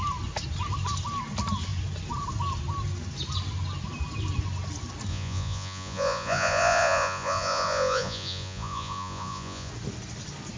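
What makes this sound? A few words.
rooster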